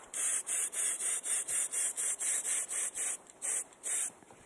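Aerosol spray-paint can hissing in a quick run of short bursts, about three a second, as paint is dabbed onto the fabric through a stencil.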